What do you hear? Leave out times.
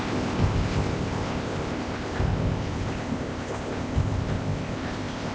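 Wind rumbling on the microphone in uneven gusts over a steady rush of water and surf.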